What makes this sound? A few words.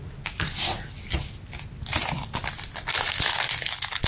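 card wrapper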